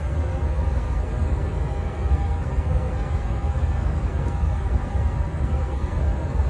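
Steady air rush and hum of an airliner flight deck's air conditioning and equipment cooling fans, with a deep low rumble and a faint steady whine running through it.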